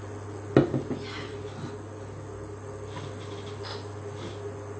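Tableware clatter: one sharp knock about a second in, then a couple of lighter clinks, over a steady low hum.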